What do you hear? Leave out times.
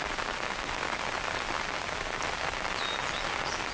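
Steady rain falling in a forest.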